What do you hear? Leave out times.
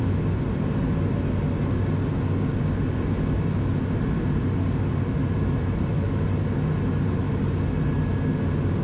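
Cabin noise of an Airbus A220 in flight, heard from a window seat over the wing: the steady low rumble and rush of its Pratt & Whitney PW1500G geared turbofans and the airflow, with a faint whine that comes and goes.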